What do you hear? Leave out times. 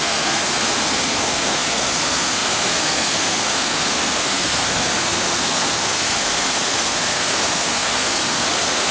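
Mountain waterfall, white water cascading down over boulders in a steady, unbroken rush.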